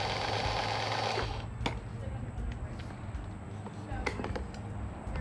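Ryobi One+ P310G cordless caulk gun's electric motor whirring steadily as it drives the plunger rod, stopping a little under one and a half seconds in. After it come a few light clicks of the gun being handled.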